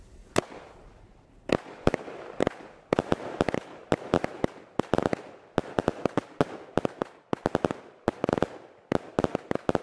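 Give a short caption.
Consumer fireworks battery firing shot after shot.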